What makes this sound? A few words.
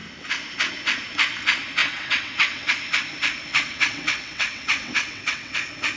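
model locomotive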